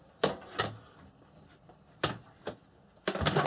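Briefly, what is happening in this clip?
Steel tongs and knife blades clinking and clanking, metal on metal.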